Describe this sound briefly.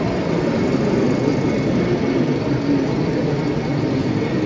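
Steady hubbub of a busy exhibition hall around an HO-scale model railway layout, with faint distant voices mixed in.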